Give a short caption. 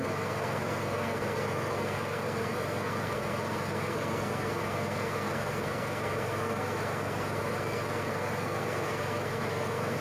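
A steady, unchanging hum with a faint hiss underneath.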